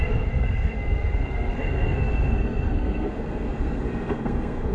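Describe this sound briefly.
Electric skateboard's belt-drive motors whining, the pitch drifting slowly with speed, over a steady low rumble of the wheels rolling on pavement and wind.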